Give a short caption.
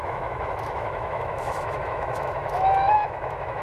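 Narrow-gauge steam train running, its sound growing steadily louder as it approaches.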